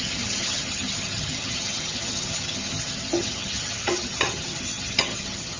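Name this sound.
frying food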